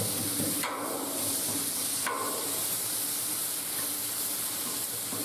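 Cauliflower rice sizzling and hissing on a hot, oiled Blackstone flat-top griddle while a metal spatula works it, clacking on the steel twice, about one and two seconds in.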